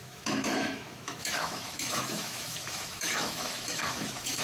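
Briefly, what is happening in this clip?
Metal spatula scraping and clanking against a metal kadai in irregular strokes while stirring chicken skin and offal frying in spiced masala, with the food sizzling underneath.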